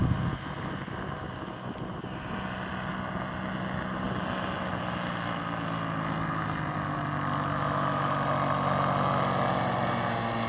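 Aerolite 103 ultralight's engine and propeller running steadily as the plane flies in to land, growing louder as it comes closer.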